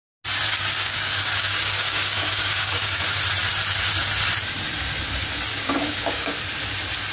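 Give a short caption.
Food sizzling as it cooks on a stove: a steady hiss with a low hum beneath it and occasional clicks and knocks.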